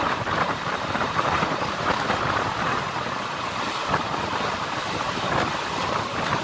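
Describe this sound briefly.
Running noise of a passenger train heard from an open coach doorway: a steady rumble and clatter of wheels on rail mixed with rushing air. It gradually gets quieter.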